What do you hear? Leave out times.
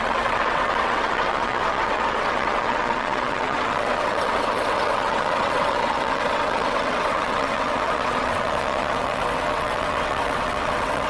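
Scania R440's 13-litre inline-six diesel engine idling steadily, gradually getting quieter.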